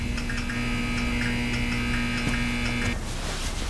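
A steady hum made of several fixed tones, with a faint regular ticking in it, that cuts off about three seconds in and gives way to a rushing noise.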